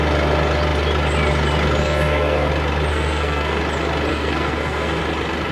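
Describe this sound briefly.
Fire engine's diesel engine idling with a steady low hum.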